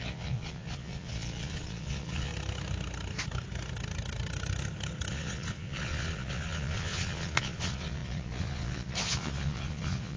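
Wind buffeting the microphone in an open field, a steady low rumble, with a few sharp clicks scattered through it.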